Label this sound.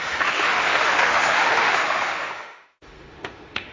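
applause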